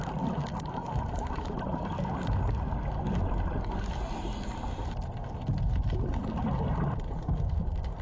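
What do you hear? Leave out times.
Underwater sound of a scuba diver's breathing through the regulator: irregular rumbling, gurgling swells of exhaled bubbles over steady water noise.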